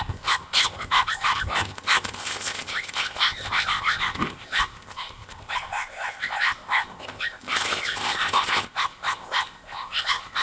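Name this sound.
puppy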